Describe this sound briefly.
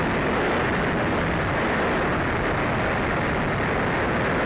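Loud, overdriven rush of an RC trainer airplane's motor and airflow picked up by a camera on board.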